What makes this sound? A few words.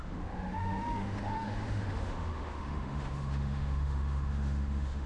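engine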